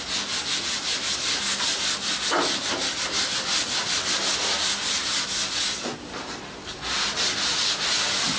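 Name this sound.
rubbing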